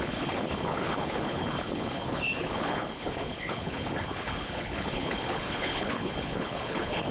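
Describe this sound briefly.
Steady rumble and clickety-clack of a train running behind a 1910-built former Canadian National 2-6-0 steam locomotive, heard from an open-air car.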